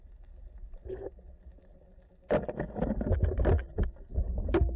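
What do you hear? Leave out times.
Muffled underwater sound of water swishing and gurgling.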